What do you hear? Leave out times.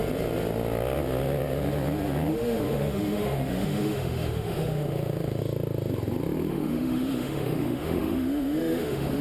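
Dirt bike engine heard close up while riding a rough trail. Its pitch rises and falls again and again as the throttle is opened and closed through the bumps and turns.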